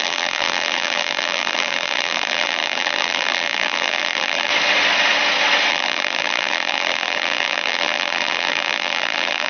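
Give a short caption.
Loud electric kitchen grinder motor running steadily as it grinds graham crackers into crumbs.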